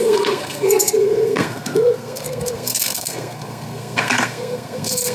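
A pigeon cooing over and over in a low, even rhythm of short hoots. A few sharp clicks sound over it.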